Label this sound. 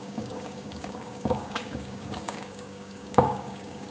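wooden spoon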